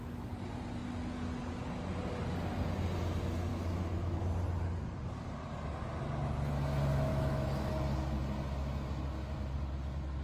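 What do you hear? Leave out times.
Heavy trucks passing on a highway.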